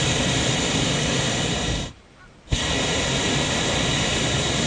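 Hot-air balloon propane burner firing in two blasts: a loud, steady rushing hiss that stops about two seconds in, then after half a second starts again abruptly with a sharp click and keeps going.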